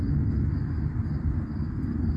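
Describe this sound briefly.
Outdoor ambience.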